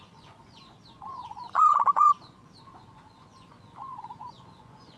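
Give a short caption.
Zebra dove (perkutut) cooing.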